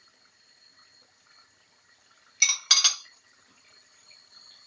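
Mini spring rolls deep-frying in hot sunflower oil, a steady faint sizzle, with two sharp metallic clinks of a fork against the pot about two and a half and three seconds in.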